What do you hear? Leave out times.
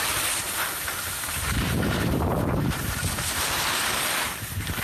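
Skis running and scraping over packed snow, a rushing hiss that swells and fades again and again, with low gusts of wind rumbling on the microphone.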